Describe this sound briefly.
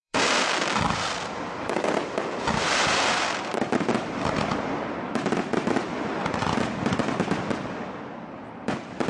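Fireworks display: aerial shells bursting in a string of sharp bangs.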